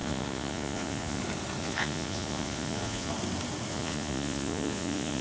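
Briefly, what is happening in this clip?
Pork belly and rice cakes sizzling on a Korean barbecue grill plate, a steady frying hiss.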